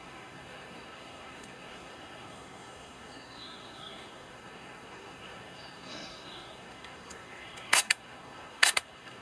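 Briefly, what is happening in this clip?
Outdoor background with faint, scattered small-bird chirps and a few sharp clicks.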